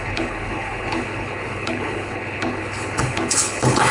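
Steady, faint ticking, about four ticks every three seconds. Near the end come louder knocks and scraping as the copper ruler is shifted across the paper.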